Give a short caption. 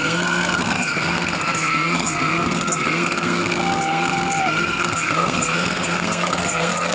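Mazda Miata four-cylinder engine revved hard while its rear tyres screech continuously through donuts.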